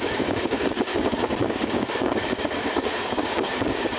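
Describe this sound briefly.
Kulik Express passenger train running at speed, heard from its open door: a loud, steady rush of wind and wheels rolling on the rails.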